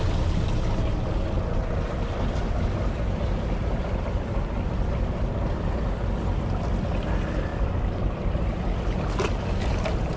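A fishing boat's engine running steadily, a continuous low rumble, with wind buffeting the microphone. There are a few light clicks about nine and a half seconds in.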